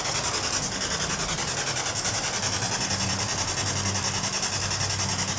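Spirit box (ghost-box radio) sweeping through stations: a steady scratchy hiss of static with a rapid, even choppiness and a low hum beneath it.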